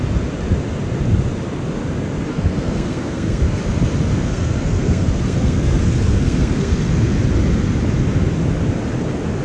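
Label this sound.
wind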